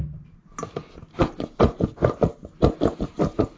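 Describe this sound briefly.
Flour-dusted pickle spears being shaken and tossed in a stainless steel bowl.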